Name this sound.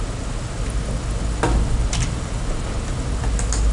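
computer mouse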